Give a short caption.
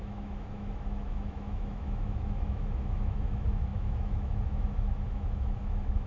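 Cabin noise of a Boeing 717 taxiing onto the runway.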